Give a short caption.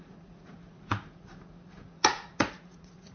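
Plastic clips of an Acer Aspire 5 A515-43 laptop's bottom cover snapping loose one after another as the panel is pried off, about eight sharp clicks at irregular intervals.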